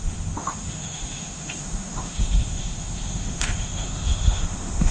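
Steady high-pitched insect trill with faint chirping over quiet lakeside ambience, with a few soft clicks and low bumps.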